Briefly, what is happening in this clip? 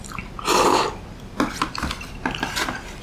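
Person eating kama-tama udon from the bowl with chopsticks.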